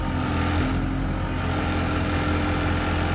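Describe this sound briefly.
New Holland skid steer's diesel engine running steadily while the loader drives and turns.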